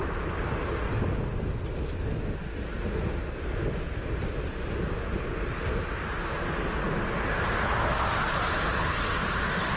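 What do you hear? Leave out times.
Steady wind rush and rumble on the microphone of a bicycle-mounted action camera while riding, with tyre and road noise.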